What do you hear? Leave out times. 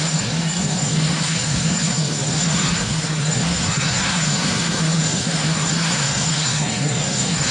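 Engines of a Marine One Sikorsky VH-3D Sea King helicopter running while it stands on the ground: a steady low drone with a thin high turbine whine.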